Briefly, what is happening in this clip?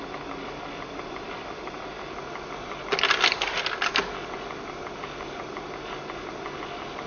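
Slide projector running with a steady fan hum.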